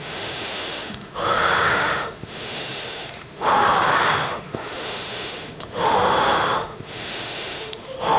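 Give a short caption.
A man breathing slowly and rhythmically in a yogic breathing exercise.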